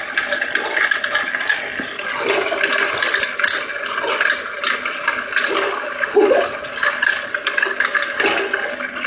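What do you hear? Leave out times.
A motorised tornado-in-a-tube toy running: water swirling in a vortex inside a clear plastic cylinder, over a steady motor hum, with frequent light clicks.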